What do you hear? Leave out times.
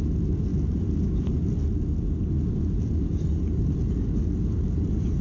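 Steady low rumble inside the passenger cabin of a Boeing 737-800 airliner, with a few faint ticks over it.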